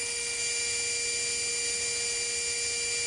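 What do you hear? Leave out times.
Whine of a GWS 64 mm electric ducted fan driven by a Cyclone Power CP400 brushless motor, running in flight.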